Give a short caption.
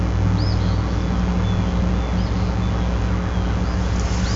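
Steady low hum from an outdoor nest camera's microphone.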